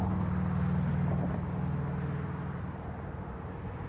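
Road traffic passing: cars driving across the railroad crossing, their engines giving a low steady hum that is loudest about a second in and fades after about three seconds.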